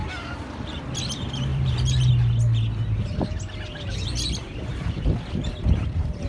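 Many small caged birds, budgerigars among them, chirping and twittering in repeated bursts, with a steady low hum for about a second and a half near the middle.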